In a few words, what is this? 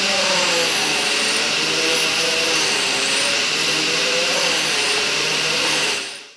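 rotary tool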